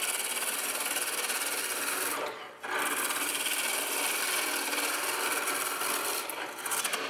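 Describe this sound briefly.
A turning tool cutting a Banksia pod spinning on a wood lathe: a loud hissing cut as it works through the pod's fibrous outer fuzz toward the harder core.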